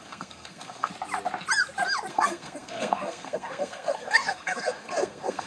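Seventeen-day-old Labrador retriever puppies whimpering: a scatter of short, high, rising-and-falling squeaks and cries.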